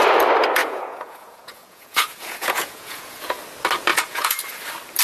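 The echo of a rapid string of shots from a Saiga .410 semi-automatic shotgun dies away over about a second and a half. Scattered metallic clicks and rattles follow as the gun is handled and its magazine is taken out.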